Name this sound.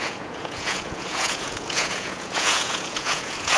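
footsteps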